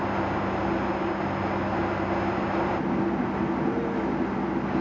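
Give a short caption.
Steady cabin noise of a Boeing 757 jet airliner in cruise.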